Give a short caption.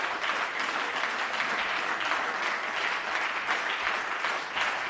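Small crowd of spectators applauding steadily, dense hand clapping with a few voices mixed in.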